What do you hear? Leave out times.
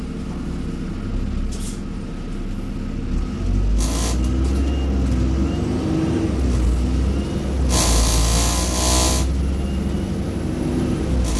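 Bus with a ZF automatic gearbox running under way, heard from inside: steady engine and road rumble, the engine note rising and dropping through gear changes.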